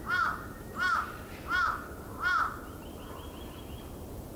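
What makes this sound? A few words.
crow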